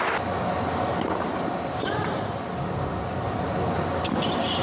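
Crowd applause dying away about half a second in, then a hushed stadium in which a tennis ball is struck sharply a few times, with the crowd noise starting to swell again near the end.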